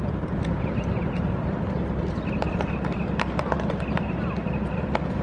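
Drill team marching on asphalt: irregular sharp heel strikes and clicks, a few a second, over a steady low background rumble.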